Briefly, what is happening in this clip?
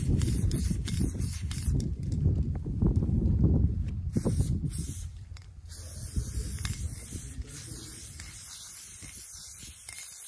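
Aerosol spray paint can hissing.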